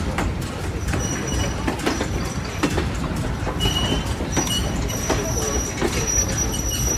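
Passenger coaches and a caboose rolling past on the near track: the wheels click over the rail joints above a low rumble, and a thin, high wheel squeal sets in about a second in and grows stronger later.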